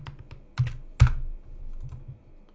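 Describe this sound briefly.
Computer keyboard keys and mouse clicks: a handful of separate taps, each with a dull knock.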